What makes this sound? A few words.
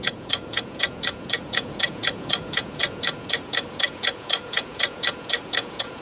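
clock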